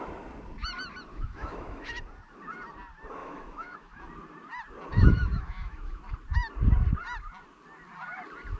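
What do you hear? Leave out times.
A flock of snow geese calling, many high, short honks overlapping as a constant chorus.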